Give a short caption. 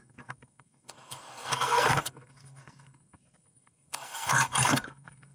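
Cordless drill with a spade bit boring four holes through the bottom of a plastic five-gallon bucket.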